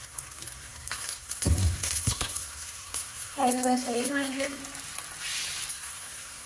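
Oil sizzling and crackling under a sheermal flatbread frying on a hot non-stick tawa over low heat, with a dull knock about one and a half seconds in.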